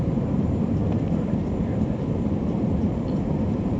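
Steady cabin roar inside an Airbus A319 climbing after takeoff: jet engine noise and rushing air, heaviest in the low end, with a faint thin whine.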